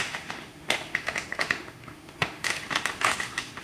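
Plastic MRE flameless ration heater bag crinkling as hands grip and pull at its top: faint, irregular rustles and small crackles.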